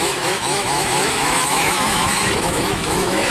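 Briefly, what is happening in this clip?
Several 1/5-scale off-road RC cars' small two-stroke petrol engines revving up and down as they race, their pitches overlapping and constantly rising and falling with the throttle.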